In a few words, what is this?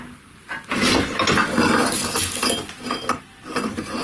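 power drill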